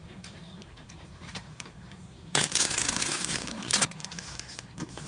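A burst of rustling, crinkling noise lasting about a second and a half, midway through, with a few small clicks around it over a faint steady low hum.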